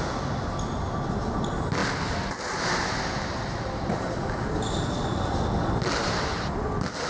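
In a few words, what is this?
volleyball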